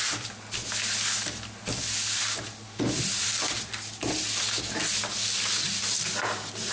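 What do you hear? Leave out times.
Household electric iron sliding back and forth over silicone release paper on a rice-paper painting: the soleplate gives a dry rubbing scrape on the paper, with the paper rustling and a few sharper knocks. The ironing heat-sets the dry-mount adhesive film to the silk scroll backing.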